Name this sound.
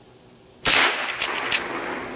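rifle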